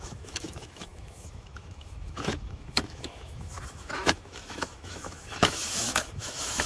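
Handling noise as a string trimmer's shaft and plastic head are slid out of a cardboard box: scattered knocks and scrapes, with a longer cardboard rustle about six seconds in, over a low steady rumble.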